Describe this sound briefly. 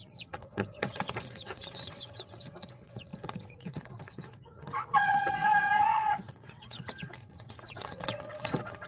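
Chickens calling.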